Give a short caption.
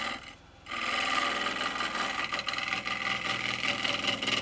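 Carbide woodturning tool cutting the outside of a spinning, out-of-round wood blank on a lathe, rough turning it to round.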